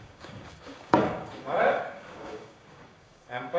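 A single sharp clack from a practice longsword strike about half a second in, followed by shouted voices.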